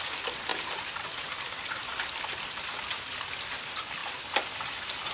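Steady rain falling, with rainwater from a PVC first-flush downspout pouring into a funnel and plastic milk jug. A few sharp drip-like taps stand out, the clearest about four seconds in.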